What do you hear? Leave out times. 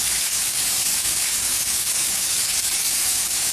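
Heavy rain falling steadily on a concrete driveway, lawn and tree leaves: a dense, even hiss that holds constant.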